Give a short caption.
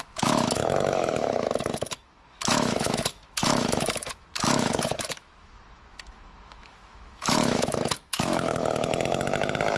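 1969 Homelite EZ 34cc two-stroke chainsaw being cold-started.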